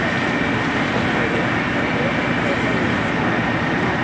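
A steady rumble of vehicle noise with indistinct voices talking in the background.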